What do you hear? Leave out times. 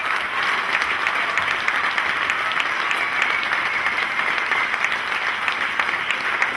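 Audience applauding steadily: dense, even clapping of many hands.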